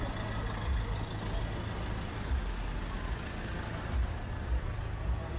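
A van's engine running, a steady low rumble over general street noise, with a few short low thumps.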